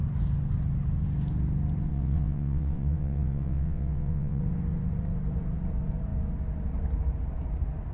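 Steady low engine rumble, with a few fainter tones above it that slowly drift in pitch.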